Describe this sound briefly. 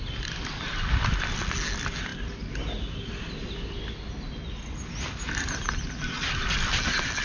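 Spinning fishing reel being cranked in spells with a couple of short pauses, its gears whirring and clicking as line is wound in.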